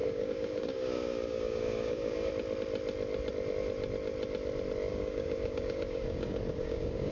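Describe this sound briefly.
Kawasaki 250 dirt bike engine idling and being blipped on the throttle.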